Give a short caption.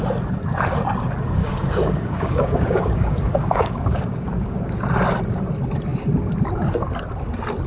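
Sea water lapping and splashing against shoreline rocks.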